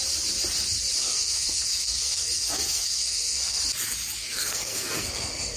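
Insects chirring in a steady high-pitched drone, with a few faint clicks.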